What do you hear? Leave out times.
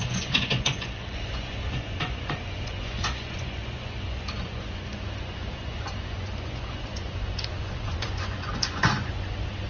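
Budgerigars busy on a wooden play stand: many irregular small clicks and taps of beaks and claws on seed, wooden perches and a metal tray, over a steady low hum.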